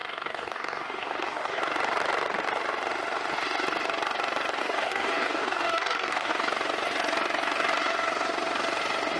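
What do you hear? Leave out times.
Medical helicopter coming in to land low overhead.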